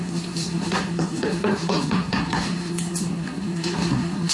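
Metal slotted spatula scraping and clicking against a glass baking dish as a slice of baked casserole is cut and lifted out: a quick run of scrapes about a second in, then a sharper knock near the end.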